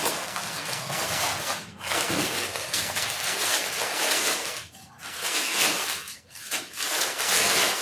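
Clear plastic packaging rustling and crinkling in several stretches with short pauses, as a folded metal backdrop stand is handled and slid out of its plastic sleeve.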